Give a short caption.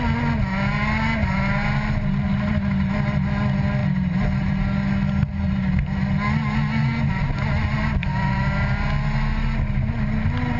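Racing kart engine running continuously, with repeated rising rev sweeps.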